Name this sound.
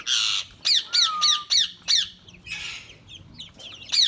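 parakeet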